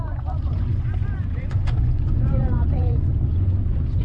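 Charter fishing boat's engine running with a steady low drone, under scattered voices of anglers on deck; a couple of sharp clicks about two seconds in.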